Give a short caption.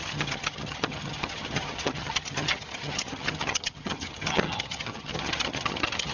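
Rain hitting the windshield and roof of a car, heard from inside as a dense, irregular spatter of drops.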